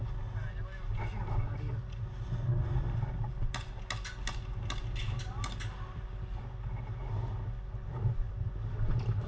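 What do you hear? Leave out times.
Airsoft guns firing: scattered sharp single shots.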